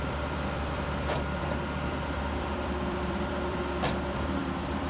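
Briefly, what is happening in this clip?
John Deere 310SE backhoe loader's diesel engine running steadily while the backhoe boom, bucket and stabilizers are worked.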